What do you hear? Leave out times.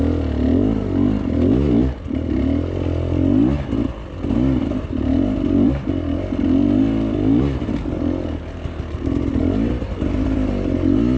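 Two-stroke enduro motorcycle engine (Beta 300RR) running under changing throttle, revving up and dropping back again and again.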